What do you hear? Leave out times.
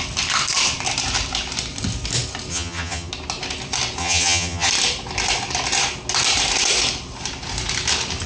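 Sticker sheets crinkling and rustling as they are handled and stickers are peeled off, in short irregular bursts.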